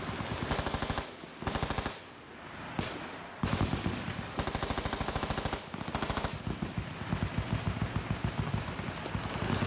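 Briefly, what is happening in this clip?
Sustained automatic machine-gun fire downrange: long, dense strings of shots, tracer rounds included.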